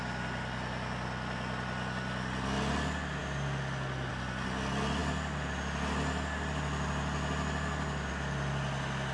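Cold turbo diesel engine of an RD-165 machine running, with a thin high turbo whistle over a steady engine note. The revs swell a few times with the whistle rising each time. Near the end the engine note drops suddenly and the turbo whistle slides down.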